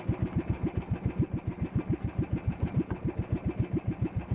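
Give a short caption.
Small fishing boat's engine running steadily at constant speed, with a fast, even beat.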